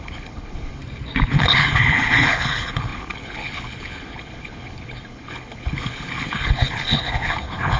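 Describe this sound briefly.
Water splashing and rushing along the hull of a small wooden Eureka sailing canoe under way, in a few bursts with a faint hiss between them.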